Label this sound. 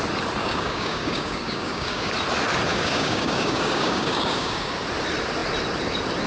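ocean waves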